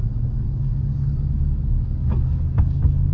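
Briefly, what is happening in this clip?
Low, steady rumble of a car's engine and tyres heard from inside the cabin with the windows up, with a few light clicks.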